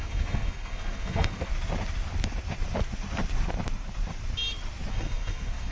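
Loud, dense low rumble of cyclone rain and wind buffeting the microphone, with scattered sharp knocks. A brief high-pitched horn toot sounds about four and a half seconds in.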